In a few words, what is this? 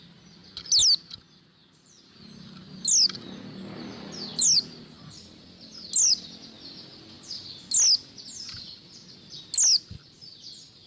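white-eye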